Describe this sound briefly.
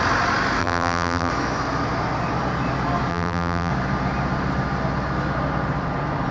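Class 071 diesel-electric locomotive approaching slowly.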